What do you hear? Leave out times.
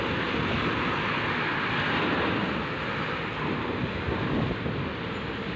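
Wind buffeting the microphone over the running of vehicles driving across a steel ramp onto a ferry, with a few short knocks scattered through it.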